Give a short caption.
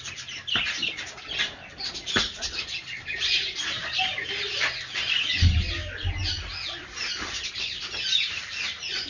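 Aviary full of birds chirping continuously.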